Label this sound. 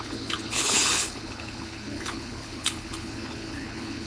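noodle slurping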